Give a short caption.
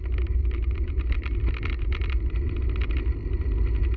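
Steady rumble of wind buffeting a moving camera's microphone, with tyre noise on a wet road, while riding a bicycle along a country lane.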